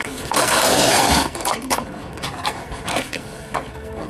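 Paper and plastic packaging of an instant cup udon being torn open, with a loud rip lasting about a second near the start. It is followed by scattered crinkles and light clicks as the lid is peeled back and the seasoning packets are handled.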